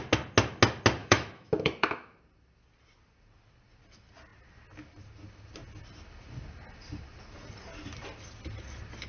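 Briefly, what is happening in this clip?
A mallet rapidly strikes the lower-unit gear housing of a 1937 Sears Waterwitch outboard motor.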